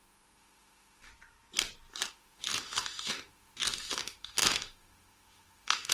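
A crinkly plastic snack bag rustling and crunching as it is pushed and rummaged, in a run of short, irregular bursts that start about a second in.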